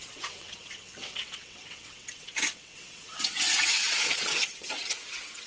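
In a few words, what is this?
pouring water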